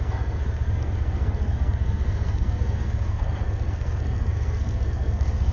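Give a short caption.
Steady low rumble of a fishing boat's engine running, with wind buffeting the microphone.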